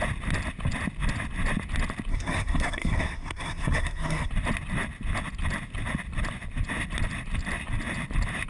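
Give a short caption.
Running footsteps on a dirt and gravel trail: quick, regular footfalls, each a thud with a crunch of grit, picked up by a chest-mounted camera that bounces with every stride.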